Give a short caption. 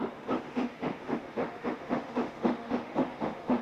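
Southern Railway Maunsell S15 class 4-6-0 steam locomotive No. 847 pulling away with its train.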